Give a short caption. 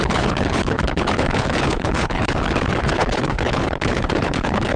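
Loud, steady wind rush buffeting the microphone aboard a fast motorboat under way, blended with the hull and engine noise of the boat running over the water.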